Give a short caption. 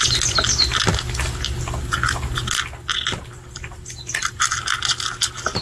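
A cat crunching dry kibble from a ceramic bowl: a quick, uneven run of small crunches and clicks.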